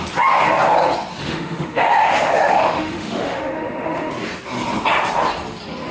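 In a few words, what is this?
dog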